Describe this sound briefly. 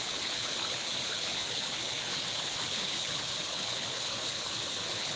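Water running and splashing steadily over the rocks of a man-made stone waterfall and stream into a pool.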